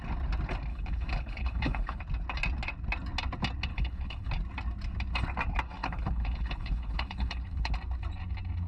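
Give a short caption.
Wind buffeting the microphone of a GoPro mounted on a moving bicycle's basket, with a low rumble and many short rattles and clicks from the ride.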